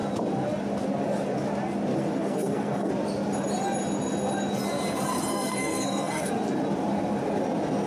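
Electric band saw (bone saw) running with a steady hum while pieces of silver carp are pushed through the blade, with a few sharp knocks from fish pieces on the steel table. A harsher, higher rasp rises midway as the blade cuts through a piece.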